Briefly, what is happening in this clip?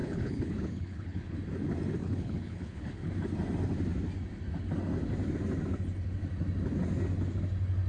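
Loaded ethanol tank cars of a freight train rolling past.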